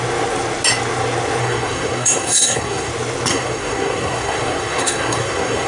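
Kitchen utensils clinking while cooking: a metal spoon and glass bottles knocking against pans and dishes in a few sharp, ringing clinks, the loudest cluster about two and a half seconds in. Underneath runs a steady low hum with a faint sizzle of meat frying in the pan.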